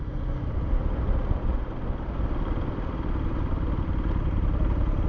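Aprilia RS 125's single-cylinder four-stroke engine running as the bike rides along and slows down in city traffic, under a steady rumble of wind and road noise.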